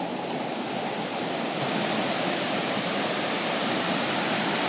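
Steady rushing of a rain-swollen stream and waterfall in flood, growing a little louder about two seconds in.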